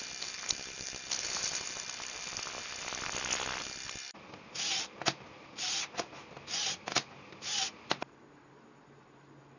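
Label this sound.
drill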